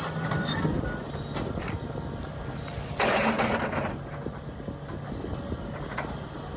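Heavy construction machinery running steadily, with scattered creaks and clanks and a short burst of hiss about three and a half seconds in.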